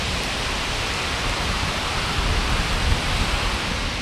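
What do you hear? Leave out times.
Steady heavy rain falling on the trees in a thunderstorm.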